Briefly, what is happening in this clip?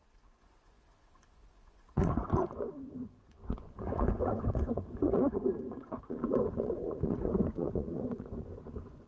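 Underwater sound picked up through a camera housing.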